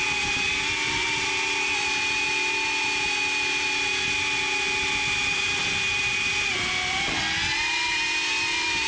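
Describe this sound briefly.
Small FPV quadcopter's electric motors and propellers whining, the pitch wavering with throttle.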